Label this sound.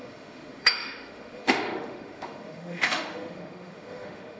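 gym weights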